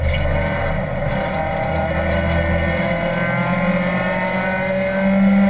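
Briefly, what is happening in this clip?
Renault Twingo Cup race car's engine heard from inside the stripped cabin at racing speed, revving up and down as the driver accelerates, lifts and changes gear, over steady wind and road noise.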